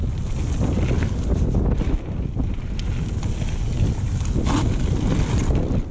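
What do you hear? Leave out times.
Mountain bike descending a loose gravel trail: wind buffeting the camera microphone over tyre noise on gravel, with frequent knocks and rattles from the bike over bumps.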